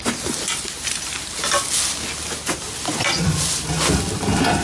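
Straw bedding rustling and crackling, with scattered light clicks.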